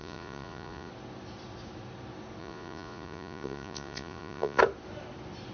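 A few light metal clicks from steel needle-nose pliers being handled, then one louder clack a little under four and a half seconds in as they are set down on the table, over a steady low hum.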